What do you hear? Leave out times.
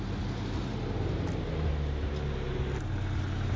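Supercar engine idling with a low, steady hum.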